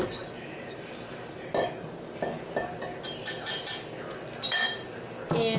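Metal clinks and knocks of a stand mixer's attachments being handled as the whisk is swapped for the paddle, a string of separate sharp strikes that bunch together in the middle and again near the end.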